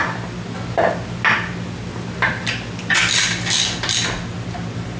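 Metal clinks of hand tools on a Volkswagen Type 1 engine's crankcase nuts: a few separate clicks, then a quick run of ratchet wrench clicks from about three seconds in as the case-half nuts are tightened.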